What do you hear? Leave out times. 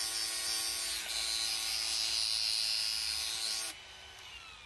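Hand-held angle grinder with a sanding disc grinding the steel edge of a brush cutter blade: a steady motor whine under harsh grinding noise.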